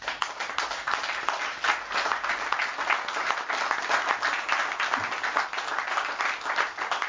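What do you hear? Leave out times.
Audience applauding.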